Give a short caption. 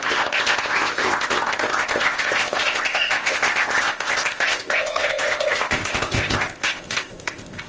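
A small group clapping, with a few voices calling out over the applause.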